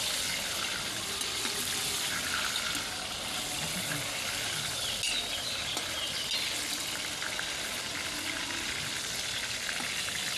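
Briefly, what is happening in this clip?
Meat frying in hot oil in a kazan over a wood fire, stirred with a metal skimmer.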